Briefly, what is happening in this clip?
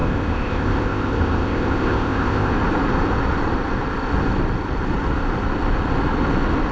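Honda XRE300's single-cylinder engine running steadily as the motorcycle rides along a city avenue, mixed with wind and road noise on the rider's camera microphone.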